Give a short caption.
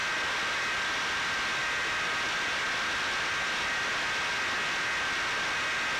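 Caipirinha fixed-wing drone's electric motor and pusher propeller in cruising flight, heard from the onboard camera: a steady high whine over loud rushing wind noise.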